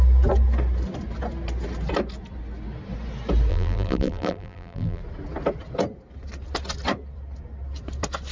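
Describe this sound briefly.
Irregular sharp metallic clanks and rattles from handling gear under a flatbed trailer, about a dozen knocks at uneven intervals.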